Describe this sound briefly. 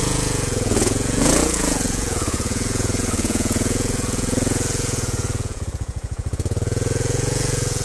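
Trials motorcycle engine close to the microphone, revving up and down repeatedly as the throttle is worked over rough ground.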